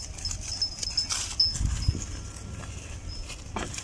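Goats grazing close by: soft scattered clicks and rustles in the grass, with no bleating. A high, repeating chirp runs in the background, and there is a brief low rumble about halfway through.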